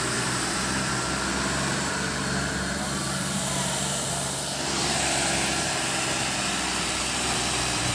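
Mahindra tractor's diesel engine running with a steady low note as it works to drive the tractor through deep mud. The engine note changes about four and a half seconds in.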